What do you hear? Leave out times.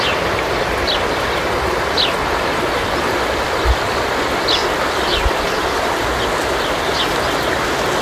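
Steady rush of the river Doubs flowing fast past the bank, with short high chirps scattered throughout.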